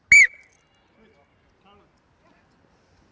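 A single short, high blast on a coach's pea whistle about a third of a second in, the signal for the players to move into new zones.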